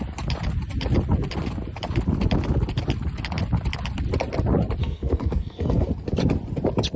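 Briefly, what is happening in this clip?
Hooves of a ridden horse striking a dirt trail at a fast gait, a quick, uneven run of thuds over a low rumble.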